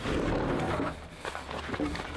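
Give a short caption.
Rough wooden boards handled at a miter saw stand: irregular knocks, scrapes and rubbing of wood on wood and metal.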